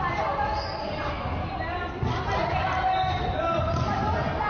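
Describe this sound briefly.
A volleyball bouncing with low thuds on a wooden sports-hall floor, several times, with the players' voices echoing in the hall.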